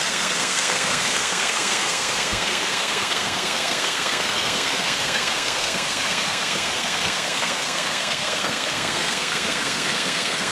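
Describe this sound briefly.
Rushing water of a mountain creek.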